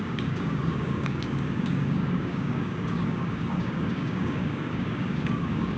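Steady low rumble of outdoor background noise, with scattered faint clicks and a few brief faint chirps.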